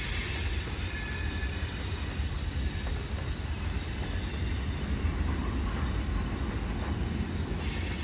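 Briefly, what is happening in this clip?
Railroad cars rolling past with a steady deep rumble, their steel wheels squealing on the rail in high, on-and-off tones.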